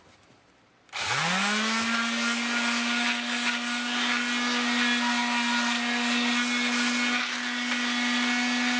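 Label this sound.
sander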